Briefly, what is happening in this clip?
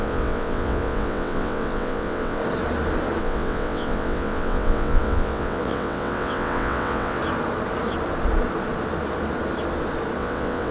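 Outdoor ambience.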